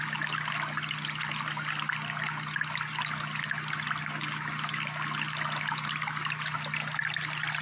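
Shallow creek trickling over stone ledges and down a small drop between rocks: a steady babble dotted with small splashes and drips.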